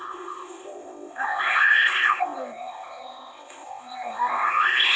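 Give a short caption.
Two cats threatening each other: long drawn-out yowls that rise and fall in pitch, broken by several loud hissing spits.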